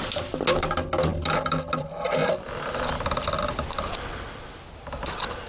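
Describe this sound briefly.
Irregular clattering, knocking and rattling of things being handled, with close camera handling noise.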